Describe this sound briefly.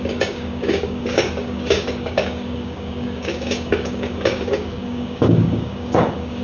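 Irregular metallic clicks and knocks from a ceiling fan's metal parts being handled and fitted together during assembly.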